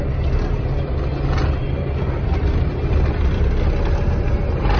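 Steady low engine and road rumble heard inside a truck cab while driving, growing louder near the end as the truck drives into a tunnel.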